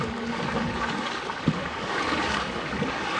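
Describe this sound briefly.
Floodwater rushing across a road.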